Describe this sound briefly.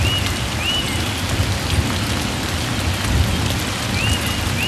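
Steady rain falling on standing floodwater and wet gravel.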